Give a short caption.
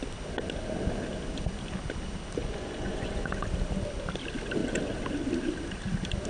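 Underwater sound picked up by a GoPro in its waterproof housing while snorkeling: muffled, shifting water noise with scattered sharp clicks and pops.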